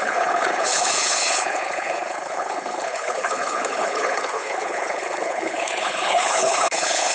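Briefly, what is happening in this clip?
Scuba breathing heard underwater through a regulator.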